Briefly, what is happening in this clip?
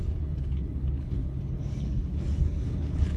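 Car cabin noise while driving.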